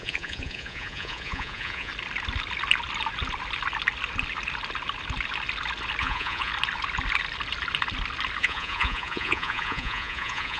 Soundscapes > Nature
020 BOTANICO FOUNTAIN HIDROPHONE 2 SMALL
fountain, water, hydrophone